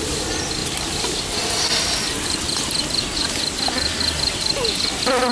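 An insect chirping in a steady run of short, high-pitched pulses, about five a second, over a quiet outdoor background. A brief voice sounds near the end.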